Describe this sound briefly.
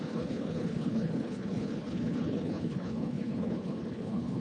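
Steady low rumble of a cruise ship under way: engines and churning propeller wash, with a few faint steady hums over it.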